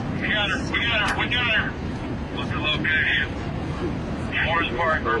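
A recorded police radio transmission played back through a small loudspeaker: thin, tinny voices in short bursts of radio talk over steady background hiss.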